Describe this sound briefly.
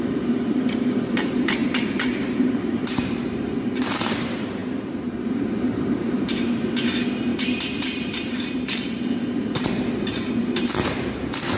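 Stick (MMA) arc welding: an electrode struck against a steel angle, crackling and sputtering in short irregular bursts as the arc catches and breaks, with a few longer stretches of arcing. A steady low hum runs underneath.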